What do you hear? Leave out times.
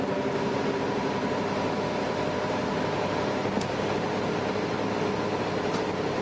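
Drivetrain of a 2011 Gillig Advantage low-floor bus, a Cummins ISL9 diesel with an Allison B400R automatic transmission, heard from inside the cabin while the bus is driving: a steady drone with several whining tones that drift slightly up and down in pitch.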